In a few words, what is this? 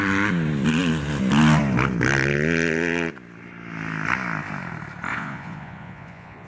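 dirt bike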